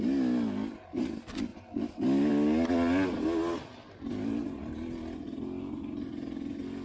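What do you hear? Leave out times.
Dirt bike engine revving in repeated bursts, its pitch rising and falling as the throttle is opened and shut, with short quieter gaps between.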